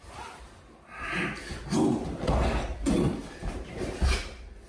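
Several dull thumps with scuffling, as bodies and feet hit and shift on a padded training mat while two people get up from the floor and reset into a hold.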